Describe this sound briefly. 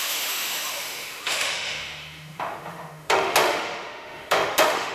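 Handheld angle grinder grinding down the steel rivets on an old truck bonnet panel, its whine sagging and rising as it bites under load.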